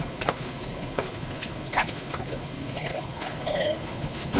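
Scattered sharp clinks of ceramic bowls and metal utensils being handled on a metal tray, over a steady low background hum.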